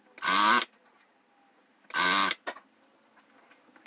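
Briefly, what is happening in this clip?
Industrial straight-stitch sewing machine stitching fabric in four short bursts, its motor whine rising as it speeds up and falling as it stops each time.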